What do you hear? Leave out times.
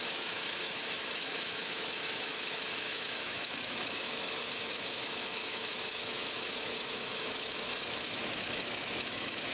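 Bullard vertical turret lathe running under power, a steady, even machine noise with a faint tone that comes and goes.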